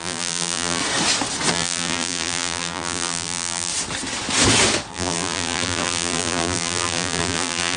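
Thin plastic protective wrap rustling and crinkling in uneven bursts as it is pulled off a monitor and out of its polystyrene foam packing tray.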